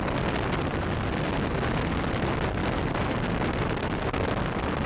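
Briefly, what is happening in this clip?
Steady wind and road rush from a car moving at highway speed, loud and even, with wind buffeting the microphone.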